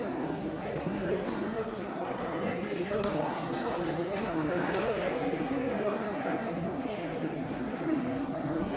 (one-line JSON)
{"title": "neoscenes: Artspace, augment me", "date": "2009-11-19 12:20:00", "description": "augment_me installation opening BRAD MILLER", "latitude": "-33.87", "longitude": "151.22", "altitude": "6", "timezone": "Australia/NSW"}